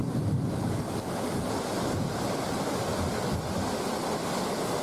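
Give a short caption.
Heavy rain pouring steadily onto paving and puddles, a dense even hiss.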